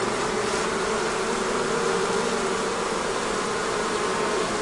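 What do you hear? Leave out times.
A swarm of honey bees buzzing steadily in the air as they move into a hive.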